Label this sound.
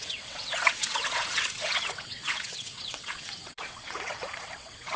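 water splash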